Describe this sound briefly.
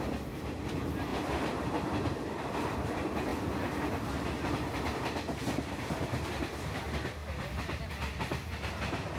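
Passenger train running, heard from inside the carriage: a steady rumble, with the wheels clattering on the track.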